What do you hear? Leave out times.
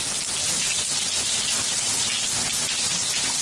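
Steady rain falling on a wet ceramic-tiled floor: an even hiss of countless drops striking the tiles and the standing water, with individual drop ticks all through it.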